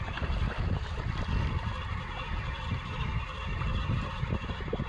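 Wind buffeting the microphone over choppy sea, with water lapping and splashing against the kayak's hull: an uneven rush, strongest in the low end.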